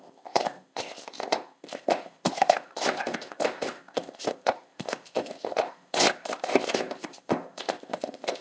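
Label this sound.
stacking cups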